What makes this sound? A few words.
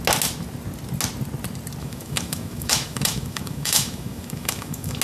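crackling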